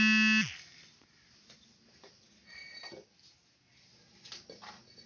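A loud, buzzing horn-like tone in the first moment, dropping in pitch as it cuts off. Then a few quiet, scattered knocks and clacks of loose fired-clay bricks being set down and shifted on a brick floor.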